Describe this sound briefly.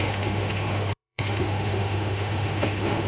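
Light rustling and tapping of brown wrapping paper as rice portions are folded into packets by hand, over a steady hiss and low hum.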